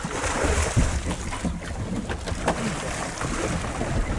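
Water splashing and churning as a hooked conger eel thrashes at the surface alongside the boat, over steady wind noise on the microphone.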